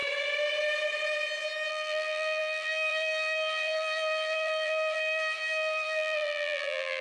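Air-raid siren sound opening a heavy metal intro track, held at a steady howl and then winding down in pitch over the last couple of seconds.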